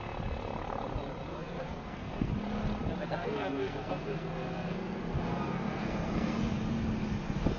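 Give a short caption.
Rally car engines running hard on a closed stage, heard in two separate passes.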